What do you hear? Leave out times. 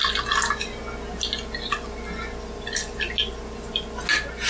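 Fresh lime juice dripping and trickling from a hand-held citrus squeezer into a small glass measuring cup. It is broken by a few sharp clicks.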